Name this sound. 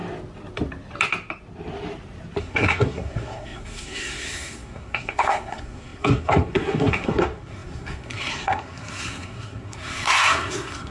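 dishes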